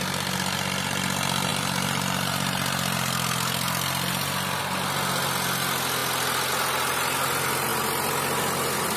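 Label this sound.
tractor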